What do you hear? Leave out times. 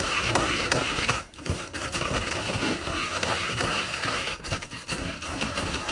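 Wooden surikogi pestle grinding sesame into a moist paste against the ridged inside of a ceramic suribachi mortar.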